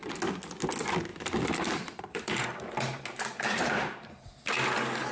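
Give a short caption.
Clear plastic packaging crinkling, with hard plastic toy pieces clicking and knocking as they are pulled free and handled.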